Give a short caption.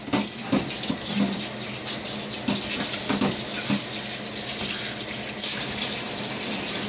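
A brush scrubbing a blackened metal pot in a stainless-steel sink: irregular scraping with knocks and clanks of the pot against the sink.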